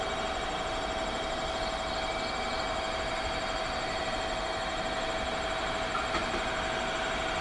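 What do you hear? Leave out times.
Electric train slowing as it comes into the station.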